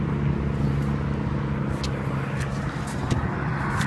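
A car engine idling steadily at close range, with a few light handling knocks and rustles near the end.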